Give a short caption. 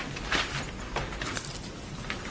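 Scattered small clicks and taps at irregular intervals, over a faint room background.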